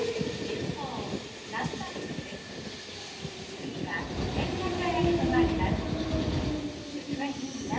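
Nankai 6300-series electric train pulling in and slowing along the platform, its wheels clacking over rail joints under a rumble, with a whine that falls slowly in pitch as it brakes.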